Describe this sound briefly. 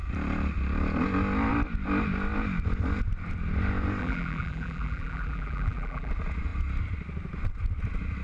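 A motor engine running, its pitch rising and falling again and again over a steady low noise.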